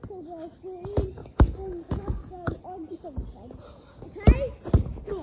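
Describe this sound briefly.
A football being kicked and hitting, about ten sharp thuds spread through, under a high, wavering voice making wordless sounds nearly throughout.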